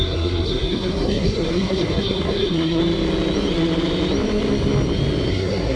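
DJI Flamewheel F450 quadcopter's motors and propellers buzzing in flight, with several tones wavering and shifting in pitch as it manoeuvres, over a low rumble.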